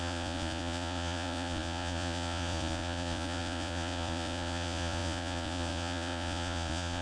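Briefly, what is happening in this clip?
Single-engine Cessna's piston engine and propeller droning steadily in flight, heard from inside the cabin: a strong low hum with a steady higher tone above it, unchanging throughout.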